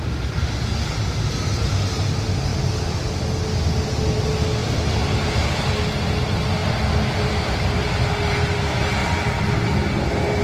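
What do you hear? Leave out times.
Jet airliner engines running on the taxiway: a steady rumble with a faint whine.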